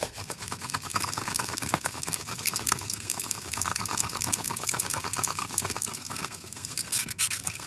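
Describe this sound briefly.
Bow drill in use: the wooden spindle grinding and squeaking in the hearth board as the cord bow is worked back and forth, a fast rasping rub.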